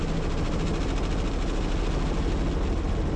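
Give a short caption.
Helicopter running, a steady loud drone of engine and rotor.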